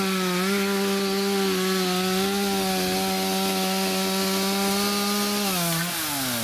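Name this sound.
chainsaw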